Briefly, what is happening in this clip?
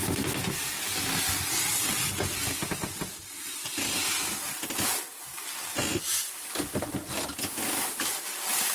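Water running and dripping into a sink or container.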